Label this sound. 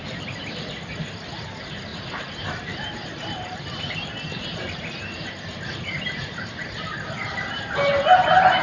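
rooster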